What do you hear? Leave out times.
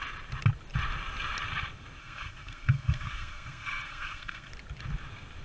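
Skis scraping and carving on steep, firm snow, the hiss swelling and fading with each turn, with wind buffeting the camera microphone.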